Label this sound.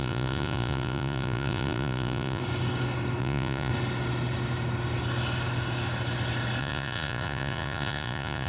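combine harvester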